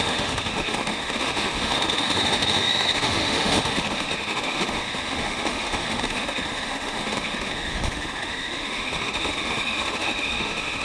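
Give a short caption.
Electric motor and gears of a 4x4 radio-controlled car running, a whine that rises and falls in pitch with its speed over a steady rattle and clicks.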